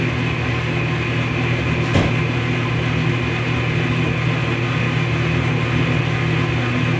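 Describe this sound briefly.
Power-tool motor running with a steady hum.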